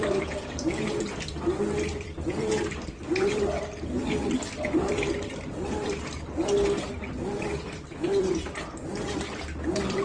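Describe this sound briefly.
Brastemp BWK14 14 kg top-load washing machine agitating a load of jeans in water.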